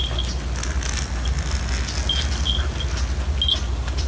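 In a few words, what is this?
bird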